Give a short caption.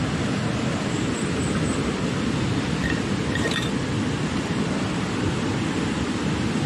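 Steady rush of flowing river water.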